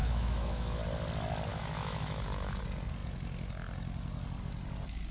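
Van's RV-7 light aircraft's piston engine and propeller running steadily as it taxis, with an abrupt change in the sound about four and a half seconds in.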